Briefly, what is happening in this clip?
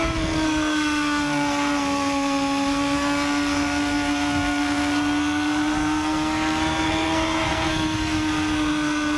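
Onboard sound of a Triumph Daytona 675 sport bike's engine running on a wet track. The note is held and slowly rises and falls.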